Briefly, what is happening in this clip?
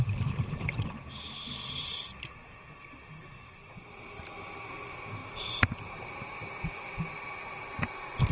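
Scuba diver breathing through a regulator: short hissing inhalations alternating with low, gurgling bursts of exhaled bubbles, several breaths in a row.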